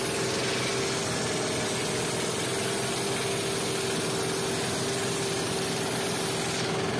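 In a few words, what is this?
boat engine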